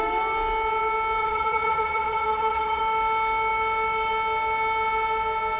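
Air raid siren sounding: its pitch finishes rising in the first second, then holds one steady tone, with a second, fainter tone joining near the end.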